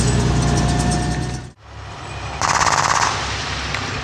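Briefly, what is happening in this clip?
Automatic weapons firing on a range.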